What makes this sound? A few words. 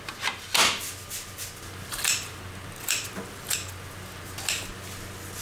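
kitchen utensils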